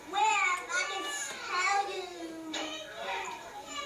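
A young child talking in the recorded clip, the words not clear, heard as it plays over the room's speakers.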